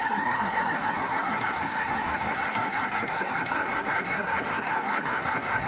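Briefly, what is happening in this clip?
Honda 4514 lawn tractor's liquid-cooled engine being cold-started after sitting five or six months.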